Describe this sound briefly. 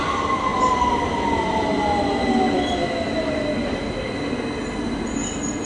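London Underground Victoria line train heard from inside the carriage.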